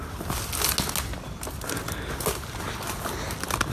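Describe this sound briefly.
Footsteps through dry dead undergrowth, with twigs and stalks crackling and snapping underfoot in several sharp cracks.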